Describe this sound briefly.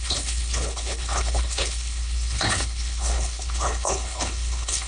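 Blue crabs, onions and peppers frying in hot oil in a wok: a steady sizzle, broken by scattered sharp knocks and clatters as the crabs are tossed in and stirred.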